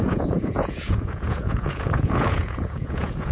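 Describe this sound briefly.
Wind buffeting a phone's microphone, an uneven low rumble that rises and falls.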